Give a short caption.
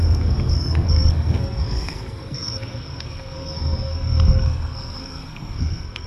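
Crickets chirping in a steady high-pitched trill that pulses throughout.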